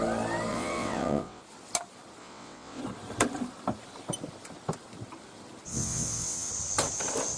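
Electric caravan mover motor whirring with a steady gear whine that rises and falls, then stopping about a second in. Scattered clicks and knocks follow, then a steady high hiss from about five and a half seconds in.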